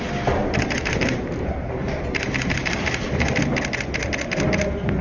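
Camera shutters firing in rapid bursts, runs of quick clicks each lasting about a second, as press photographers shoot.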